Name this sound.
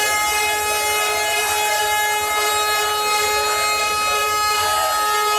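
vehicle horn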